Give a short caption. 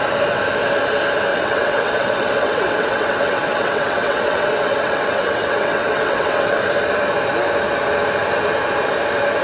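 Electric hot-air popcorn maker running, its fan blowing a steady whir.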